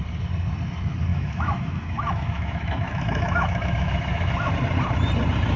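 John Deere 310G backhoe loader's four-cylinder diesel engine running as the machine drives slowly across the dirt: a steady low rumble that grows louder toward the end as the loader comes nearer.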